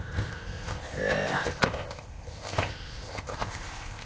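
Handling noise from a zippered planner binder being opened and leafed through: papers and vinyl rustling, with a few light clicks and knocks.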